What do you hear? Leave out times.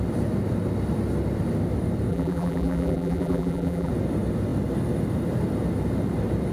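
De Havilland Beaver floatplane's engine and propeller droning steadily in flight, heard from inside the cabin.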